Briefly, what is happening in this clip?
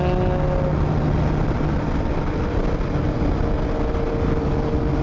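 Yamaha MT-09's inline three-cylinder engine running at around 150 km/h, under heavy wind rumble on the microphone.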